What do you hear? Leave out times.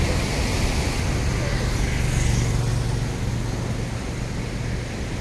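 Rough monsoon sea: heavy surf breaking on a rock seawall and rushing back, a loud, steady rush of water.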